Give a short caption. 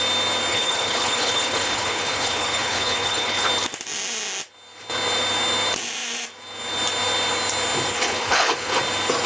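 Electric jigsaw with a metal-cutting blade sawing thin sheet steel: a steady motor whine with the blade's chatter, in several takes that break off abruptly.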